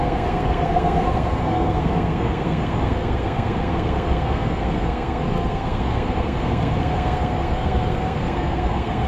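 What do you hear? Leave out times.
Kobe Municipal Subway 6000 series train heard from inside the car, running at a steady speed through a tunnel: a continuous rumble of wheels on rail with a steady hum.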